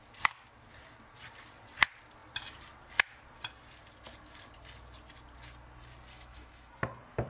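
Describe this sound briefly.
A metal spoon stirring a wet rice and vegetable filling in a ceramic bowl.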